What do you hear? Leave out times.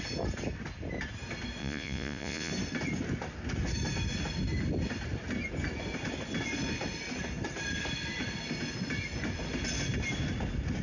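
A train passing.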